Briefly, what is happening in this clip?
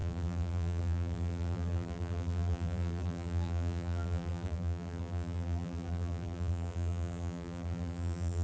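Heavy rain pouring onto a flooded street.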